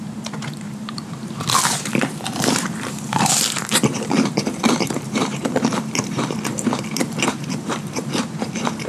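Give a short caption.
Close-miked eating of McDonald's chicken nuggets and cheese-sauced fries: crunchy bites and continuous chewing and smacking mouth sounds.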